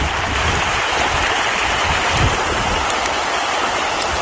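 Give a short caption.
Many fish thrashing at the surface of a pond, a steady dense splashing like rushing water.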